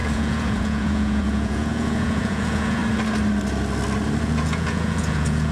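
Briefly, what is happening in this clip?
Caterpillar D6R XL bulldozer's diesel engine running hard as the blade pushes a load of dirt and rocks, its note dipping and rising again several times.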